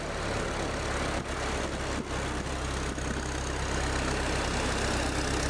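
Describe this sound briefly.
WWII Willys jeep's four-cylinder engine running on the move, with wind and road noise.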